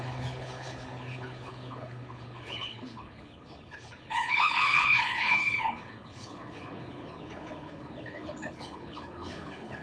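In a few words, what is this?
chicken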